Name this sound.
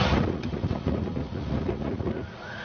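hiss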